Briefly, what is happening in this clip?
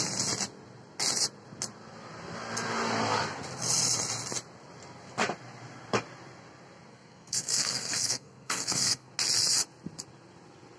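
Stick (MMA) arc welding on steel.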